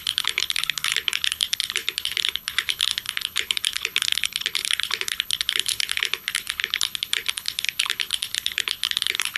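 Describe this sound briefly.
Fast, continuous typing on the letter keys of a QK75N mechanical keyboard with stock SWK Jieum V2 switches, a carbon fiber plate with plate foam, and GMK keycaps: a clacky keystroke sound.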